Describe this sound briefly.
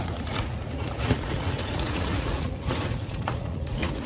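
Loose loam potting soil poured from a plastic bag into a pot and worked by hand: a soft, gritty rustle with a few light ticks.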